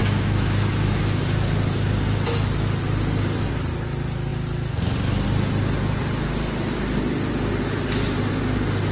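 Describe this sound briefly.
Riding lawn mower engine running steadily as it mows.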